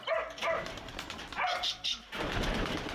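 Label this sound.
dog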